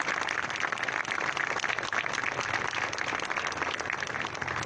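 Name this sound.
applause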